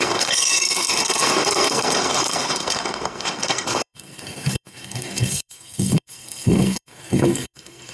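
A plastic snack bag crinkling as mixed nuts pour out of it into a glass jar, for about four seconds. Then short splashes and knocks come about every half-second as produce is rinsed under a tap in a steel sink.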